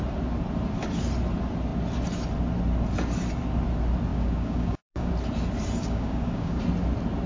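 Chef's knife cutting raw chicken breast on a wooden board: several irregular knocks of the blade on the board over a steady low hum. The sound cuts out for an instant about four and a half seconds in.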